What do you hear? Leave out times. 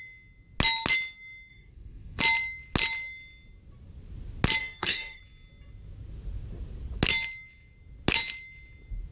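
Rifle shots at steel targets.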